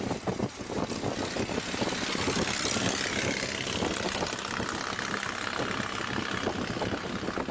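Cars running at highway speed, a Model T Ford close by: a rapid engine beat under wind and road rush, which swells to its loudest about two and a half seconds in as the car runs close.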